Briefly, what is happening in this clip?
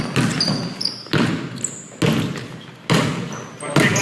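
Basketball dribbled and bounced on a hardwood gym floor, irregular sharp knocks through a pickup game, echoing in the hall, with players' voices calling out at times.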